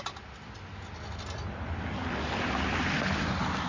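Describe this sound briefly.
A vehicle passing on the street.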